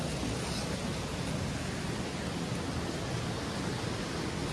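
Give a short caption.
Steady rushing of fast-flowing river water, an even noise that is strongest low down.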